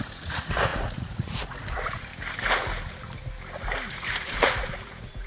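Muddy water splashing as it is scooped and thrown with a bucket to bail out a shallow pond, in repeated splashes about once a second.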